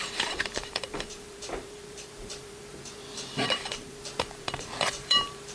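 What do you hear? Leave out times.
A large knife cutting through a fondant-iced sponge cake, with scraping and sharp clinks of the blade on the cake board and glass plate beneath.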